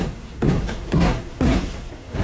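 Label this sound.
knocks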